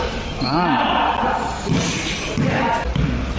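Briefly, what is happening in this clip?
A basketball bouncing on a hard court floor during a game, with irregular thuds scattered throughout and players' voices calling out between them.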